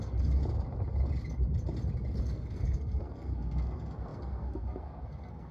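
Vehicle rumble: a loud, uneven low noise of a motor vehicle, easing off toward the end.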